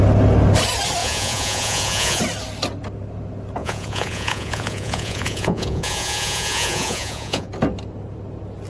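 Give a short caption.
Firewood processor attachment on a New Holland compact track loader.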